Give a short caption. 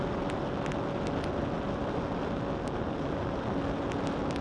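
Electric motor and propeller of an Extra 260 radio-controlled model aeroplane droning, picked up by a small camera taped under the plane, with heavy wind rush over the microphone.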